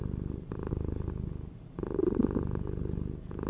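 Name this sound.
cat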